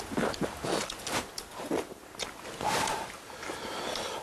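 Close-up eating sounds: chewing and biting on a mouthful of rice and fish, mixed with sharp, irregular clicks of chopsticks.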